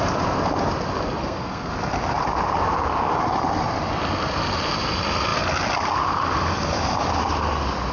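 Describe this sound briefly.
City street traffic: trams and an articulated bus passing, their motor and wheel noise swelling and fading several times as each goes by.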